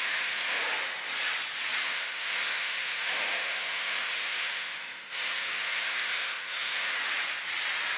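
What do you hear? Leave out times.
Compressed-air paint spray gun hissing as it sprays, cut off and restarted several times, the hiss fading away before some of the breaks.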